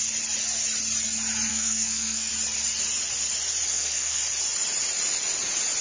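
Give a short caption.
A steady, loud high-pitched hiss that does not change.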